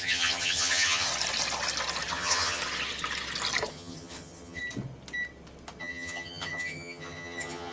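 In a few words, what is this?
kitchen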